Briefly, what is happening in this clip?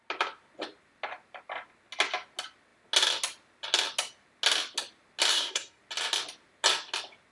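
Small pegs clicking against a plastic nine-hole pegboard and its dish as they are picked up, pushed into the holes and pulled out again one at a time.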